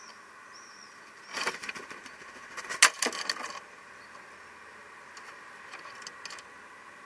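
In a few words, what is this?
clicks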